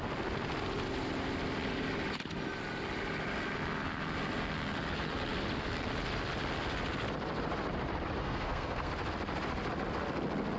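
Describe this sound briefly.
Helicopter in low flight heard from its open side door: loud, steady rotor and engine noise.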